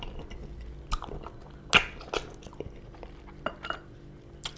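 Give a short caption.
Close-miked chewing and biting of slow-stewed lamb eaten by hand, with many sharp mouth clicks and smacks of uneven loudness.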